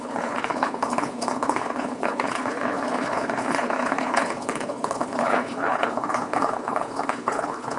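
Sheer organza drawstring bags rustling and crinkling as kittens pounce on, paw at and drag them, with many small crackles and clicks.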